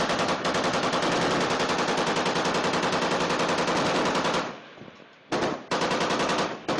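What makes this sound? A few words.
machine gun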